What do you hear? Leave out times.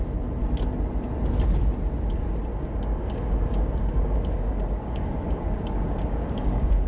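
Car interior noise while driving: a steady low rumble of road and engine.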